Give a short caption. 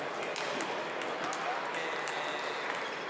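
Table tennis hall ambience: ping-pong balls clicking off bats and tables at many neighbouring tables, irregular and overlapping, over the background chatter of many voices.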